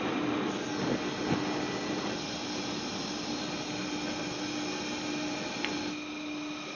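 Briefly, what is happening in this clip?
Gas burners of an Angelo Po series 90 four-burner range burning at full flame, a steady rushing roar over a low steady hum.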